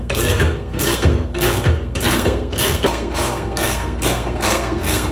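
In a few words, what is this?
ratchet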